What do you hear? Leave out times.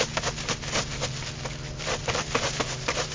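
Facial tissues being yanked one after another out of a tissue box in quick succession.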